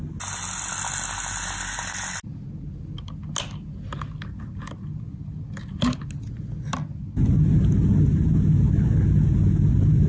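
Handling noise from a plastic steam iron. After a short stretch of hissy rustling come two sharp plastic clicks, the second as the water-fill flap is thumbed open. A steady low rumble then takes over and is the loudest part.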